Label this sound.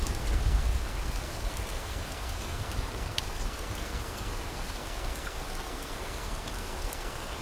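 rain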